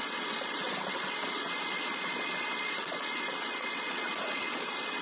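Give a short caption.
Vacuum cleaner running steadily with a thin whine, with scattered small clicks as debris is sucked up.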